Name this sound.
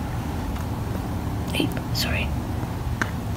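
spoon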